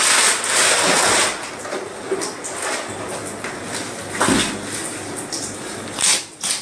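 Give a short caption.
Scales being scraped off a large catla fish with a hand scaler.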